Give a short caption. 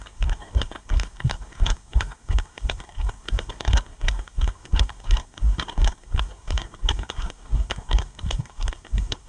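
A runner's footfalls jolting a head-mounted action camera.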